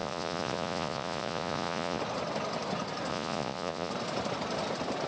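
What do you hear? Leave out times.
Steam-hauled miniature railway train running along the track, heard from the riding cars: a steady rattle and clatter of wheels on the rails.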